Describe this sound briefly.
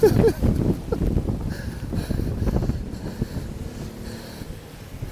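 Strong cyclone wind buffeting the microphone, a low rumbling noise that swells and drops with the gusts.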